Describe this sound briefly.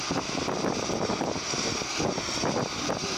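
A tram running along the rails, heard from on board.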